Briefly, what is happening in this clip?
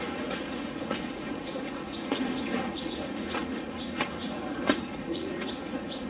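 Insects chorusing: a steady high-pitched drone.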